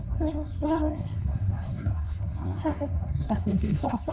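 Chickens clucking in short repeated calls about twice a second, with high falling chirps over them. About three and a half seconds in there is a scuffle and thump as the monkey leaps off across the bed.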